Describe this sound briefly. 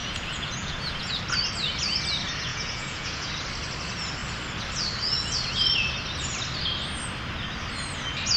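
Woodland songbirds singing and calling, with many short, sharp, high notes in quick runs throughout, a pied flycatcher calling among them.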